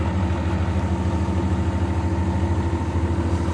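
John Deere 2054D excavator's diesel engine running steadily at an even speed, with no change in pitch or load.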